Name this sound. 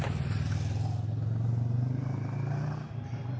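vehicle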